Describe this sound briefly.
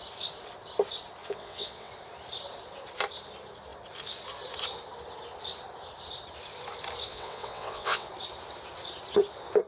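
Scattered clicks and sharp metallic knocks as the parts of a bicycle drum-brake hub are handled and taken apart by hand. Birds chirp throughout in the background.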